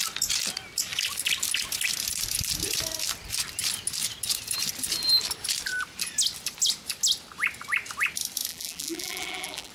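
A knife scraping the scales off a whole fish: quick rasping strokes, several a second, easing off near the end. Birds chirp in the background.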